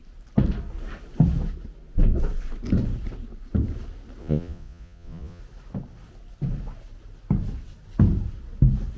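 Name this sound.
footsteps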